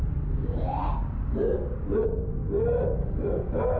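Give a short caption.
Drawn-out, wavering voice-like wails, one after another and rising and falling in pitch, over a steady deep rumble.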